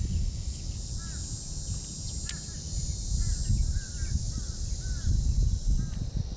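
Outdoor ambience: a low, uneven rumble on the microphone with birds calling in short chirps, often several in quick succession, over a steady high hiss. A couple of sharp clicks sound near the start and about two seconds in.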